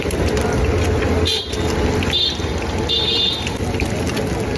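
Busy street noise: a steady traffic rumble with three short, high horn toots about a second apart, the last one longer.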